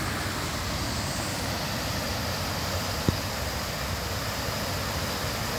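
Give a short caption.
Rain-swollen forest creek rushing and churning over a small waterfall: a steady, even noise of white water.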